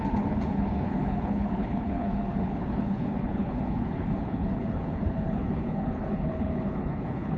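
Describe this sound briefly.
Running noise of Tobu train set 9152 on the subway, heard from inside the car, with the whine of its GTO-VVVF traction inverter over a steady rumble and hum.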